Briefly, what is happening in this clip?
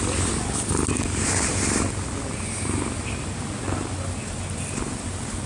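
Munchkin cat purring close up: a soft, steady low rumble while its chin is scratched.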